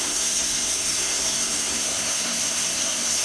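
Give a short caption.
Aluminium pressure cooker up to pressure, steam escaping steadily from its weighted pressure valve: a continuous hiss with a faint, constant whistle tone under it.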